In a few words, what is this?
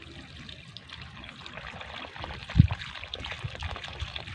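garden hose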